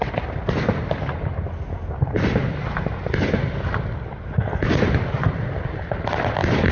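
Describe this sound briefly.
Aerial fireworks bursting: a dense, uneven run of bangs and pops all through.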